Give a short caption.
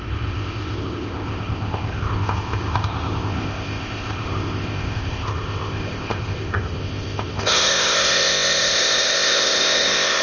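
Husqvarna T542i battery top-handle chainsaw cutting in bursts.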